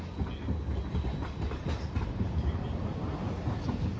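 Hiroshima Electric Railway Green Mover low-floor tram passing close by, running with a low rumble and its wheels clattering unevenly on the rails.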